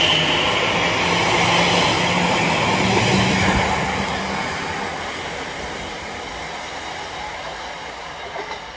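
A train passing, with a steady low hum and a high whine over its rumble, loudest about three seconds in, then fading steadily.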